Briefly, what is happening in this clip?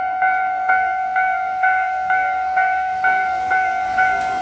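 A train runs past.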